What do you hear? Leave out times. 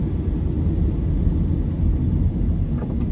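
Car driving along a town street: steady engine and road rumble.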